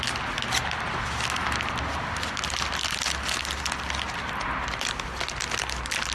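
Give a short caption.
Plastic fruit-snack pouch crinkling, with irregular small clicks and crackles as a toothpick pries out old fruit snacks that are stuck together and to the plastic.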